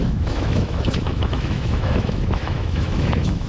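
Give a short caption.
Wind buffeting the microphone during a fast mountain-bike descent, with the tyres rolling over the dirt trail and the bike clattering over bumps.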